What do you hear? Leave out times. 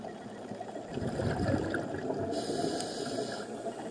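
Scuba diver breathing through a regulator underwater: a hissing inhale.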